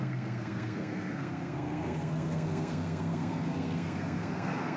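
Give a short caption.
A pack of sprint car engines racing around a paved oval, several cars at once, their pitch rising and falling in waves as the field goes by.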